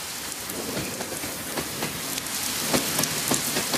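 A steady rain-like hiss with many scattered sharp ticks, fading in and growing gradually louder.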